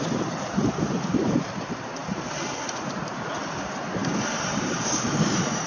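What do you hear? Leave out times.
Low rumble of vehicle traffic passing close by, mixed with wind buffeting the microphone.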